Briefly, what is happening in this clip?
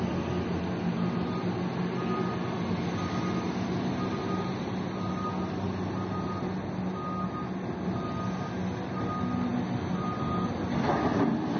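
Cat 6030 hydraulic mining shovel's engines running steadily under load while it digs and swings.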